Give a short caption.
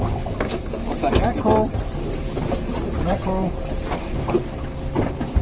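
Wind buffeting the microphone and choppy water slapping against a small aluminium boat's hull, a steady low rumble throughout, with bits of indistinct talk at times.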